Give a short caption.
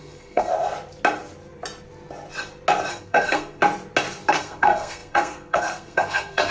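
A spatula scraping and knocking against a red frying pan as cooked fish curry is scraped out of it onto a plate.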